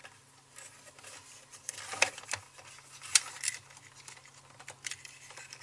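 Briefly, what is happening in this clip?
Nylon zip ties being threaded around a plastic switch bracket and pulled tight: scattered handling clicks.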